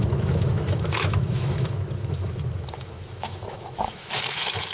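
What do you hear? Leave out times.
Car driving, heard from inside the cabin as it turns around.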